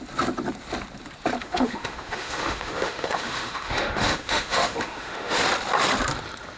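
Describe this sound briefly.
Scattered knocks, clicks and rustling from someone moving about and handling parts at the front bumper of a Jeep.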